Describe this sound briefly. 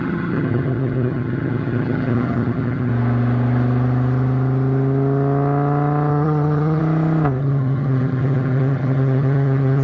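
Volvo S60R's turbocharged inline-five on a catless 3-inch straight-pipe exhaust with a Borla XR-1 muffler, heard from the back of the car while it accelerates.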